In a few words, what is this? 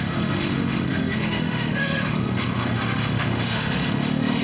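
bus horn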